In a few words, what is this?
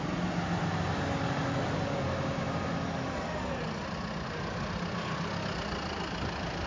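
tractor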